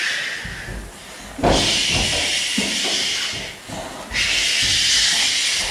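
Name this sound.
hiss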